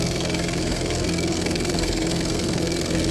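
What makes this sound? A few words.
motor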